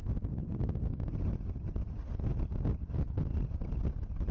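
Wind buffeting the microphone of a moving motorbike, a loud, unsteady low rumble with the bike's running and road noise underneath.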